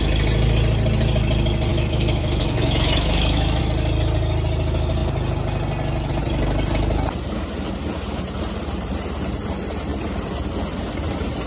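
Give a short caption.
Old farm tractor engine running steadily.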